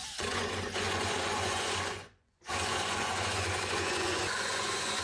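Power drill with a hole saw cutting through the sheet-metal muffler cover of a chainsaw, opening up the exhaust outlet for a muffler mod. It cuts for about two seconds, stops briefly, then cuts again for about three seconds.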